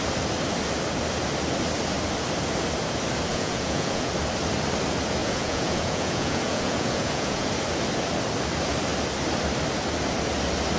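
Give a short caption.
Seawash churning at the stern of a 17,400-ton car ferry: a steady, unbroken rush of wake water, full from deep to high with no pauses or surges.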